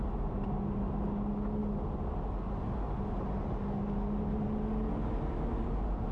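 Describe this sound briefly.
A car's engine and road noise heard from inside the cabin while driving, with a steady rumble and the engine's hum drifting slowly up and down in pitch several times.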